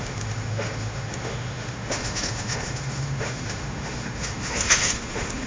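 Leaves and twigs rustling and crackling as branches are pushed aside, with two louder bursts of rustling about two and four and a half seconds in.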